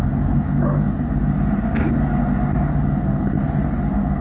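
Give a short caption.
Recovery truck's engine running at idle, a steady low hum.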